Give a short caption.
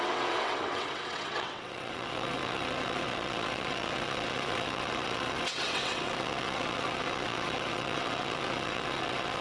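Corded power tool cutting a round hole through a corrugated metal roof panel for a stove pipe.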